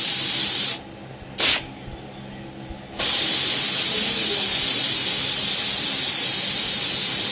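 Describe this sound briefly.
Hissing jet of pressurized gas from a chrome nozzle, used to blow out a vape atomizer.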